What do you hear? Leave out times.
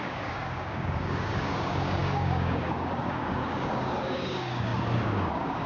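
Race-convoy motorcycles and cars passing close by, one engine after another.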